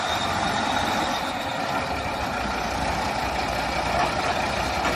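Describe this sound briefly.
Caterpillar C15 diesel engine of a Kenworth T800 log truck running, with a steady high whistle over it.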